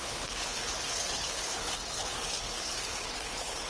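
Pork belly, tomahawk pork chops and kimchi sizzling steadily on a large griddle lid over the fire, a continuous hiss with a faint low rumble underneath.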